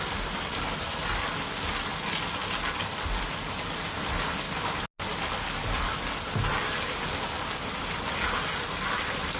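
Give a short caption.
Fuzzy melon and glass noodles sizzling in a wok as a silicone spatula stirs them, a steady hiss with faint soft scrapes.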